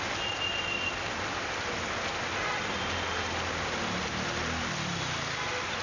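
Heavy monsoon rain falling steadily, a dense even hiss of rain on surfaces. A low rumble swells and fades in the middle.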